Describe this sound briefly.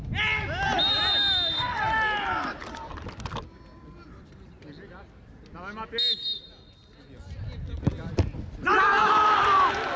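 Several voices shouting at once during live football play, in two loud stretches with a quieter lull between, broken by a brief high-pitched tone and a few sharp knocks.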